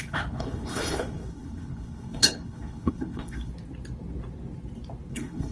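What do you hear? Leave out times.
Spoon clinking and scraping against a ceramic bowl and a food container, in scattered sharp clicks, with chewing in between.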